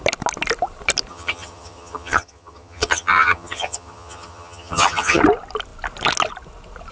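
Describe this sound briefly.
Water sloshing and gurgling around a camera dipped under the sea surface, with irregular splashy crackles as a snorkeler swims close by.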